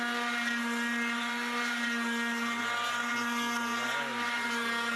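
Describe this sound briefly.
Electric orbital finishing sander with 220-grit paper running steadily on mahogany, giving a high, even buzzing hum.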